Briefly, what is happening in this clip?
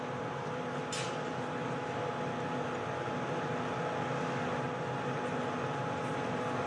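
Steady noise and hum of a hot-glass studio's furnace and glory hole burners, with a few sharp metal clinks of glassblowing tools.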